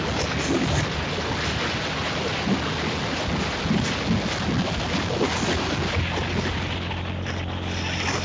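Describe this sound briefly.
Motorbike engine running on the move under heavy wind noise on the microphone, with scattered short knocks.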